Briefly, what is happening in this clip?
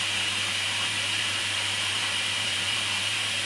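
Hoover Dynamic washing machine tumbling laundry through deep final-rinse water, with steady sloshing and a low motor hum.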